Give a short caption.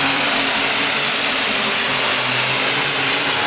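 Alcohol-fuelled super stock pulling tractor at full throttle, dragging the weight-transfer sled on the test hook.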